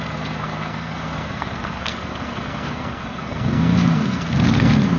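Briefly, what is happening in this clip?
4x4 SUV engine revving under load as the vehicle climbs a rutted off-road trail.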